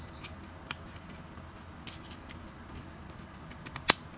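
Fingers pressing a freshly fitted keycap onto its scissor mechanism on a Lenovo ThinkPad Yoga 260 laptop keyboard. A few faint plastic clicks, then one sharp, much louder click about four seconds in.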